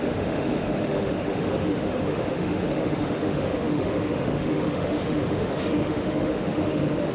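Steady hum of running ventilation, with a constant low tone under an even rush of air.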